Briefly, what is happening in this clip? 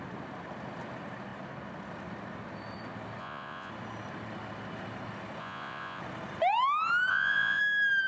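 2009 Pierce Arrow XT fire engine on an emergency response: a steady low rumble.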